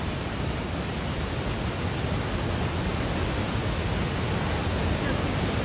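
Waterfall: the steady, even rush of falling water, loud and unbroken.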